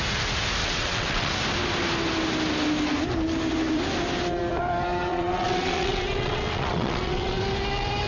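Sport motorcycle running at high road speed, a heavy rush of wind noise over its engine note, which holds and then climbs slowly as it pulls.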